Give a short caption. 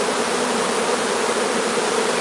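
Honeybees swarming around an opened, crowded hive, humming steadily without let-up.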